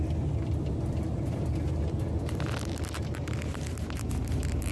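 MAN truck's diesel engine and road noise heard inside the cab: a steady low drone while cruising in twelfth gear.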